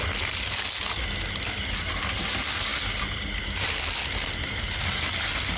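Chopped green onion and herbs dropping into a mixing bowl and being tossed through the salad with a spoon: soft, irregular rustling in several short bursts.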